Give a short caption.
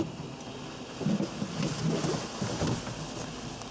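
Handling and movement noise in a small boat cabin: scattered knocks and clicks.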